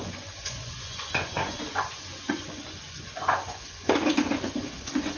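Light knocks and clicks of a bowl and a plastic cooking-oil bottle being handled on a kitchen counter, with a louder clatter about four seconds in.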